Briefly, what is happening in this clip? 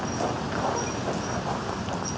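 Footsteps of a person and a dog crunching across gravel.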